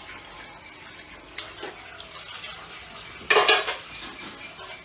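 A metal spoon clinking against ceramic bowls and a plate as curry is served. It gives a few soft clinks, then one loud, brief clatter about three and a half seconds in.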